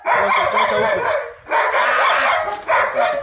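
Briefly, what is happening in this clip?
German Shepherd guard dog barking rapidly and continuously at a man provoking it with a stick, a guarding response.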